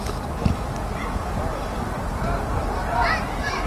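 Distant high-pitched shouts from players on a football pitch, several short calls in the last second and a half, over a low steady rumble. A single thump comes less than a second in.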